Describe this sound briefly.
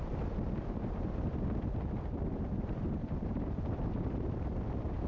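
Steady wind buffeting the microphone at sea: a constant, loud, low rush with no breaks, with the wash of the sea under it.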